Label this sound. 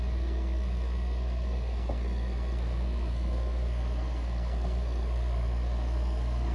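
excavator engine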